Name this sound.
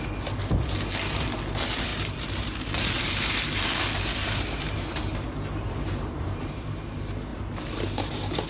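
plastic wrap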